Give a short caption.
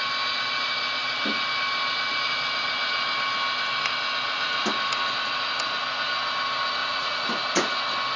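H0-scale Roco TEE Edelweiss model diesel railcar running, with its ESU sound decoder fitted: a steady hum and hiss with a faint high whine, and a few light clicks.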